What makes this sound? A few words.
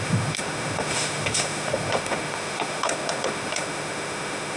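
handling noise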